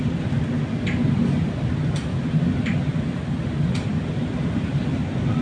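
Inside a moving LRT Line 1 light-rail car: the steady low rumble of the train running on the track, with a few short high squeaks about once a second.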